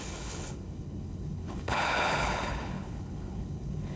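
A woman taking a deep, slow breath: the inhale ends just under a second in, then after a short pause a small click and a long, audible exhale that fades away.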